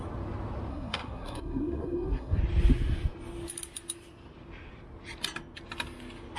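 Tools and bolts being worked at the differential: a brief whirring tone with a low rumble peaking about two and a half seconds in, then a scatter of light metallic clinks and taps.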